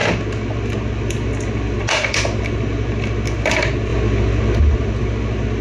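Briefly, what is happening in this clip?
Scattered sharp plastic clicks and rustles as a wrestling action figure and its packaging pieces are handled, over a steady low hum.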